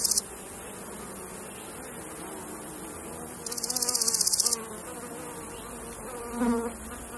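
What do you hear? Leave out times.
Summer meadow insects.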